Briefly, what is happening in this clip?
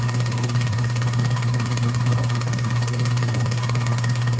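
Steady low mechanical hum of the running vacuum-chamber equipment that holds the glow-discharge plasma, unchanging throughout.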